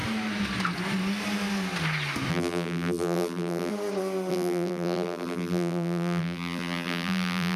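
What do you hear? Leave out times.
Rally cars taking a tight downhill hairpin one after another, their engines dropping in pitch under braking and rising again as they accelerate away through the gears. Short tyre squeals and wheelspin come as the cars turn and power out of the bend.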